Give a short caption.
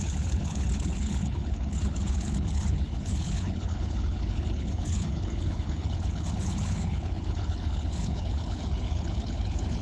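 Offshore performance powerboat engines idling as the boats cruise slowly past, a deep, steady rumble.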